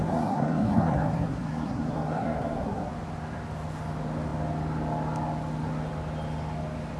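An engine running steadily: a low, even hum with higher tones above it that waver a little.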